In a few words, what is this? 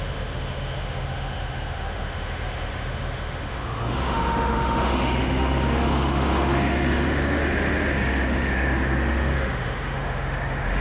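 tractor engine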